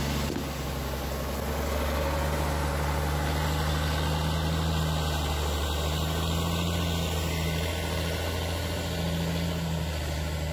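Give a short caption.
Heavy tipper dump truck's diesel engine running with a loud, low drone.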